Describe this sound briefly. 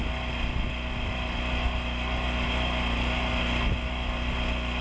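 Engine-driven pressure washer running steadily, with the water jet hissing against a rendered house wall.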